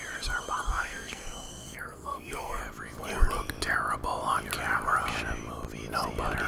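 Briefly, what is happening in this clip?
A person whispering in short, breathy phrases.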